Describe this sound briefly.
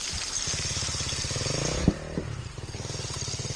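Yamaha enduro motorcycle engine.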